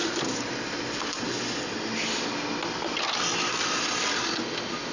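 CD compartment door of a Sony ICF-CD543RM under-cabinet CD clock radio opening: a few sharp clicks from the front-panel controls, then a short mechanical whirr and rattle about three seconds in as the door opens.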